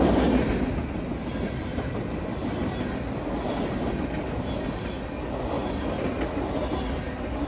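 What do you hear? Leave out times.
Freight train's covered hopper cars and a tank car rolling past close by.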